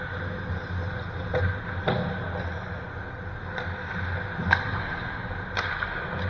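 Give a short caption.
Pickup ice hockey play: a string of sharp knocks of puck and sticks, six or so spaced irregularly.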